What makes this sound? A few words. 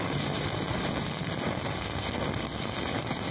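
welding arc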